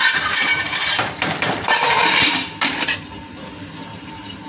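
Metal spatula stirring and scraping potato and aubergine curry in an aluminium pot, with sharp clinks of metal on metal. About three seconds in, the pot is covered with its lid and the sound drops to a much quieter steady background.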